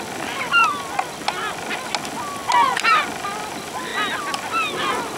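Waterfowl calling: many short, honking calls overlapping one another, with several sharp clicks between about a half and two and a half seconds in.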